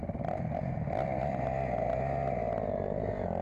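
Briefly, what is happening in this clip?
Dirt bike engines revving.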